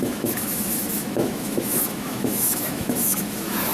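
Dry-erase marker writing on a whiteboard: a string of short, squeaky strokes and light taps.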